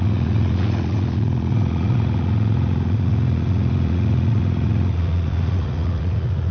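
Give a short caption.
2020 Harley-Davidson Forty-Eight's air-cooled 1200 cc V-twin, fitted with Khrome Werks slip-on mufflers, running at a steady cruise.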